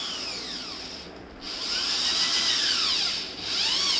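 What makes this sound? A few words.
power drill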